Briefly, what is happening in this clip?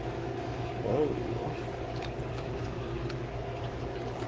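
Mozzarella sticks frying in hot oil: a steady sizzling hiss with scattered faint pops over a low, even hum.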